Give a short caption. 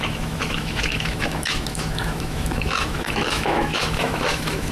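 Close-miked mouth sounds of a person sipping katsuo udon broth from a wooden ladle: slurps, swallows and many small lip and tongue clicks.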